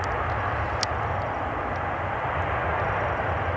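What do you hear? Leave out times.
Jet airliner engines heard from outside.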